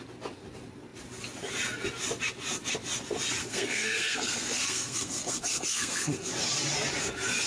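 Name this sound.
fabric rubbing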